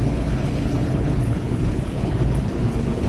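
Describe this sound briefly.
A thin stream of water from a pipe falling into a shallow tank of water, splashing steadily, with a steady low rumble underneath.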